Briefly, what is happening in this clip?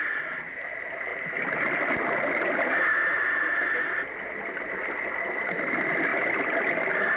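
Scuba diver's regulator breathing underwater.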